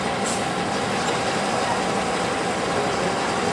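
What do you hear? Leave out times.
PTMZ LM-2008 low-floor tram running close by: wheel-on-rail and motor noise, with whining tones that rise and fall as it moves.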